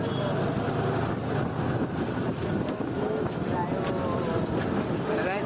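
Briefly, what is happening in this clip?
A John Deere tractor's diesel engine running steadily while driving, heard from aboard the tractor, with people's voices talking over the noise.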